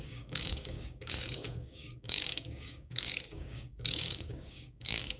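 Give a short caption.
Hand reamer being turned through a drilled hole in a steel part in short repeated strokes.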